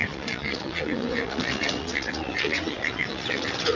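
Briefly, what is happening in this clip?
A flock of domestic pigeons cooing, with wing flaps and scattered short clicks among them.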